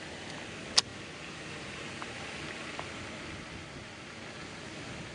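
Steady low rumble of wind on the microphone, with one sharp click about half a second in.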